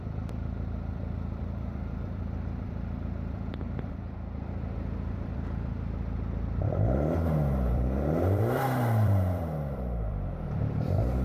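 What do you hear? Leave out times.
Seat Exeo 2.0 TDI four-cylinder turbodiesel heard at the exhaust tips.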